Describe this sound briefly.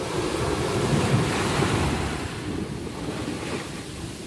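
Small ocean waves breaking on a sandy beach and washing up the shore.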